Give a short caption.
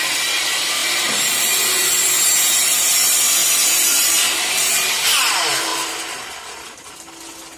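Makita miter saw switched on and cutting through a wooden strip, its motor and blade giving a loud, steady high whine.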